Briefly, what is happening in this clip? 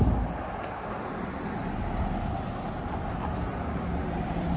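Road traffic passing, a steady wash of engine and tyre noise.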